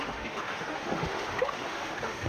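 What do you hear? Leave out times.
Water sloshing and splashing as a Nile crocodile wades in and settles into the river, with irregular swirls and laps of water.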